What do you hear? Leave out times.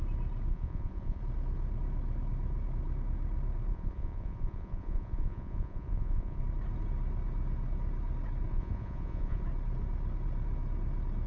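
Heavy truck engine running steadily: a constant low drone with a thin, steady whine above it, with no change in engine speed.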